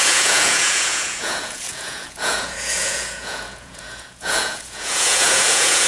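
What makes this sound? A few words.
breathing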